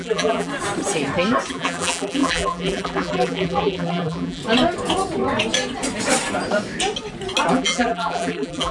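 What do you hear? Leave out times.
Knife and fork clinking and scraping on a ceramic dinner plate, with many sharp clicks, over the steady chatter of a busy restaurant dining room.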